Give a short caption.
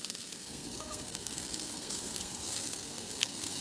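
Breakfast sausage links sizzling in a hot cast-iron skillet: a steady frying hiss with scattered small pops of spattering fat.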